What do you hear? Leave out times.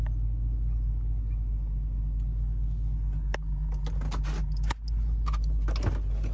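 GMC Yukon's V8 engine running as the SUV rolls slowly over a grassy lot, heard from inside the cabin. Frequent light clicks and rattles from the cab sound over the steady engine drone.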